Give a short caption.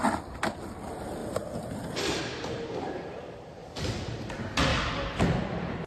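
Skateboard wheels rolling on concrete, with sharp clacks of the board popping and landing, in several short takes whose background changes abruptly.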